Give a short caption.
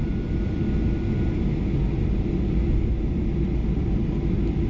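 Cabin noise of a Boeing 737-800 taxiing, heard from a window seat: its CFM56 engines running at idle and a loud, steady low rumble.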